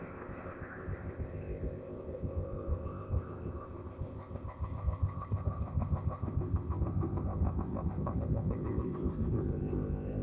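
A vehicle engine running at a steady pitch with a pulsing beat, growing gradually louder.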